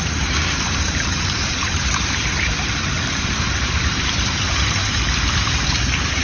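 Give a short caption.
Water from a garden hose spray nozzle pouring steadily into the soil of a hanging flower pot.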